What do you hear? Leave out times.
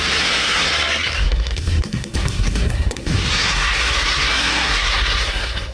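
Aerial fireworks bursting overhead in quick succession: repeated sharp bangs over a heavy low rumble.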